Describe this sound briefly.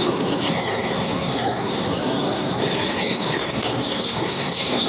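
Small songbirds chirping and twittering, many short high calls following one another in quick succession over a steady background hiss.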